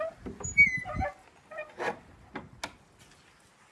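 A rusty barrel bolt being slid back and an old wooden plank door pushed open: a rumble of handling, a short high squeak about a second in, then a few sharp clicks and knocks.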